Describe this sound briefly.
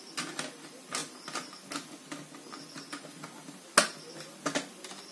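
Irregular small clicks and taps of a screwdriver on the terminal screws of plastic electrical switches on a wooden wiring board, with wire being handled and fitted; the loudest click comes late.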